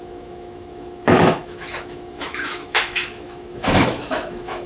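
Kitchen cabinet doors being opened and shut, a series of five or so knocks and clatters with the odd clink of dishes. The loudest bang is about a second in.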